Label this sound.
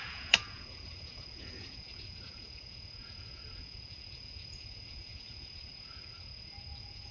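rifle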